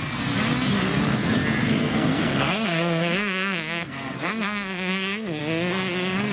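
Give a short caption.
KTM SX two-stroke motocross bike engine revving hard, its pitch climbing and falling repeatedly as the throttle opens and closes. The sound breaks off abruptly a few times and picks up again.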